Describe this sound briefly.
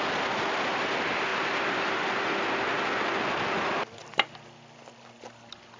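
A boat running under motor.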